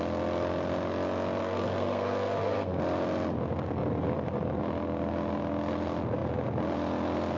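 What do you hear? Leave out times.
Royal Enfield Interceptor 650's 648 cc parallel-twin engine, running with its exhaust silencers removed, under way on the road.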